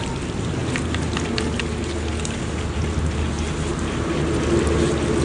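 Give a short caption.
Water from a hose spraying onto a brush cutter's cutting head and splashing off it, with a steady motor hum underneath.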